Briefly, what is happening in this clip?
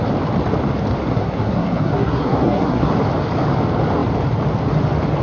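Steady rushing of wind and sea with a low rumble as a small coastal container ship passes, wind buffeting the microphone.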